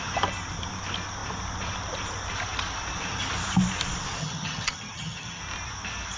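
Steady drone of insects such as crickets over a faint background hum, with a single loud knock about three and a half seconds in and a sharp click about a second later.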